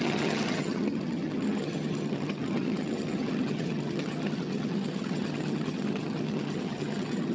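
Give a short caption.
Bamboo train (norry) running along the rails, its small petrol engine droning steadily while the platform rattles over the track.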